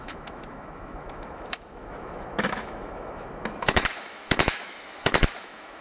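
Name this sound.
submachine gun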